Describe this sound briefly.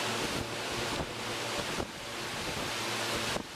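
Christ Varius rollover car wash running its brush wash: rotating brushes and water spray make a loud, steady hiss over a steady machine hum.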